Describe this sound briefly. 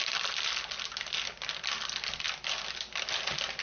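Paper mould liner crinkling and crackling as it is pulled back and a slab of homemade soap is lifted out of a baking dish: a dense, uneven run of small crackles.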